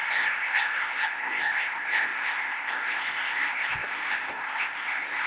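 A large flock of geese honking in a steady, dense chorus of overlapping calls.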